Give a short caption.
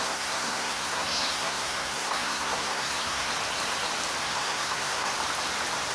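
Steady rain, an even hiss with no let-up.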